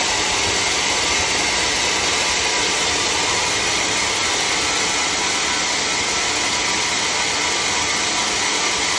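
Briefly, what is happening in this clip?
Sawmill band saw running steadily with a continuous whooshing noise, its blade cutting lengthwise through a large mahogany log.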